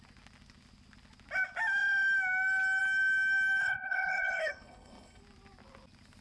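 A rooster crowing once, loud: a short first note, then one long held call of nearly three seconds that cuts off suddenly.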